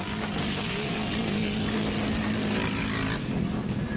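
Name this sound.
truck engine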